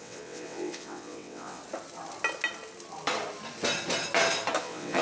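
Egg kottu roti being chopped and stirred with metal blades on a flat iron griddle: a sizzling hiss, then from about three seconds in a run of sharp metal clanks and scrapes of the blades on the griddle.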